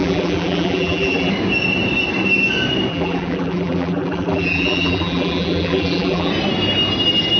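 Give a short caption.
New York City Subway R62A train pulling into an underground station: a steady rumble of steel wheels on the rails with a few sharp clanks over track joints.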